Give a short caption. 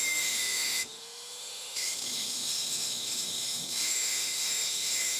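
Electric angle grinder working the steel of a motorcycle sidecar frame: a steady harsh grinding hiss, broken by a few short pauses where the disc comes off the metal and the motor's hum rises in pitch.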